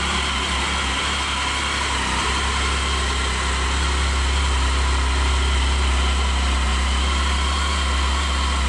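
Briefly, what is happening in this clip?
Triumph Tiger 1050's three-cylinder engine idling steadily.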